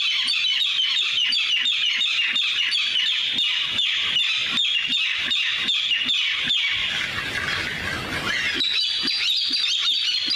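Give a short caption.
Barred rail calling: a loud, continuous run of rapid, harsh notes, played as a call-sound lure.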